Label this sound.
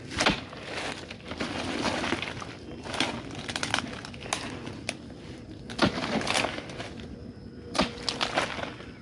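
digging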